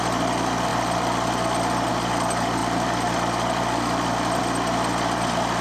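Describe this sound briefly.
Lagun milling machine running steadily while an end mill, driven through a 90-degree spindle adapter, takes the finish cut on a metal cam track.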